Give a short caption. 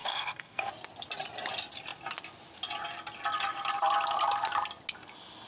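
Camp cooking.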